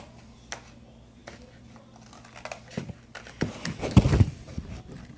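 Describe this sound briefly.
Sticky tape being pulled and pressed onto cardboard by hand.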